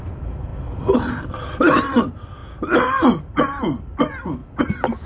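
A man coughing hard, a run of about seven coughs starting about half a second in, the later ones shorter: a coughing fit from cannabis smoke expanding in his lungs after a hit.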